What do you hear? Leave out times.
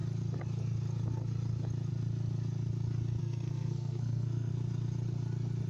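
Steady low engine drone of a moving passenger vehicle, heard from on board while riding, with a few brief rattles.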